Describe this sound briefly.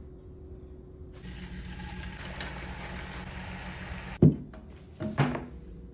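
Kitchen sounds.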